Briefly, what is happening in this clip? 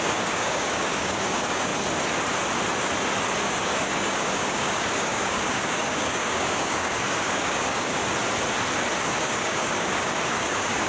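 Steady rush of wind on the microphone of a camera mounted on a moving motorbike, an even roar at road speed with no distinct engine note.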